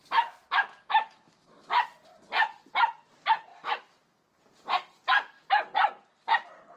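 A Springer Spaniel puppy barking at a moving push broom. The barks are short and high-pitched, coming in three quick runs of four or five, and they stop about six and a half seconds in.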